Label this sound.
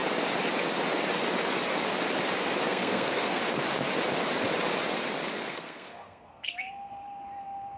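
birds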